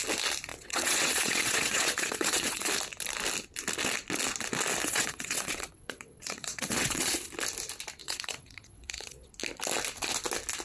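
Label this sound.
plastic wrap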